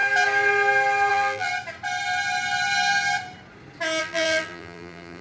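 Truck horns honking: a long, loud blast, another after a brief break, then two short toots near the end.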